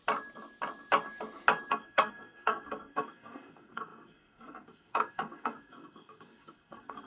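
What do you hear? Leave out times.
A hand-turned potter's banding wheel being spun while terra sigillata is brushed onto a clay vase, giving a run of sharp clicks and ticks.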